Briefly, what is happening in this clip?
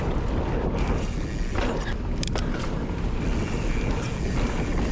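Wind buffeting the camera microphone over the steady rumble of mountain-bike tyres on a dry dirt trail during a fast descent, with a few sharp rattles from the bike over bumps.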